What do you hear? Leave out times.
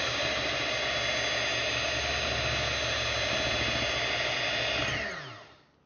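Electric hand mixer whipping heavy cream with sugar in a glass bowl.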